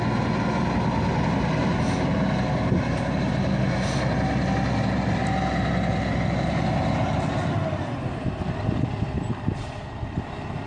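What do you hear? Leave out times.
Cummins ISX 14.9-litre straight-six diesel of a 2004 International 9400i semi tractor running as the truck drives. Its pitch rises and falls several times with throttle and gear changes.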